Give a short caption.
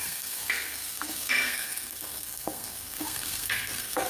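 A wooden spatula stirring and scraping a crumbly filling of sprouted green gram and crushed chana dal around a non-stick frying pan, with a light sizzle underneath.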